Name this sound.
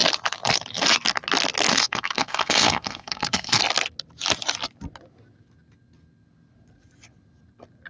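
foil wrapper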